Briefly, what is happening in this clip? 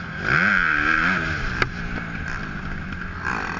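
Dirt bike engine being ridden hard on a motocross track, revving up and down repeatedly through the gears and corners, heard close up from a helmet-mounted camera.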